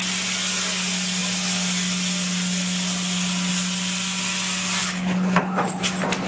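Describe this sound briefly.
Water-powered circular sawmill.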